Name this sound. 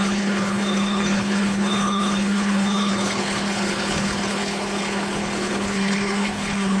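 reversing alarm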